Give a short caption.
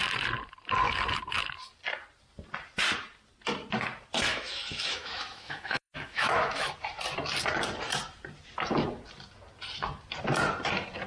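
A homemade plastic carbide cover being handled and fitted onto a snowmobile ski: irregular knocks, clicks and scrapes of plastic against the ski.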